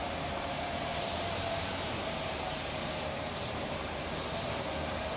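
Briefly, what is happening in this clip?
Mobile crane's engine and hydraulics running steadily while lifting a heavy load, with a steady whine that sinks slightly in pitch and a recurring hiss.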